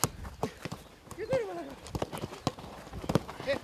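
Football being kicked in a quick passing drill on grass: irregular short, sharp knocks of boot on ball. Faint shouts from players come in between.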